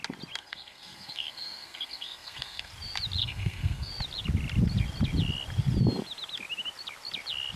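Several small songbirds singing together, a steady stream of quick chirps, whistles and trills. Low rumbling noise from wind on the microphone comes and goes through the middle.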